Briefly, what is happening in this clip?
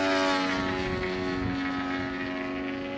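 Desert Aircraft DA170 170 cc twin-cylinder two-stroke petrol engine and propeller of a 40% scale Yak 55 model aerobatic plane in flight.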